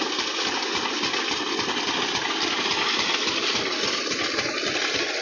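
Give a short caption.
Water gushing hard from an irrigation pump's outlet pipe and splashing onto the ground, over the steady running of the 12 hp diesel engine that drives the pump by belt. The sound holds steady, with no change in engine speed.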